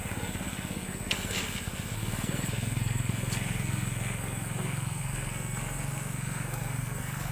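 A small engine running steadily with an even low hum, getting a little louder about two seconds in, with a couple of brief clicks.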